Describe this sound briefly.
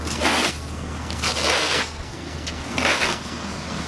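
Wide push snow shovel scraping across snow-covered pavement, about six or seven scraping strokes, each a short gritty rush of noise, as the sidewalk is cleared.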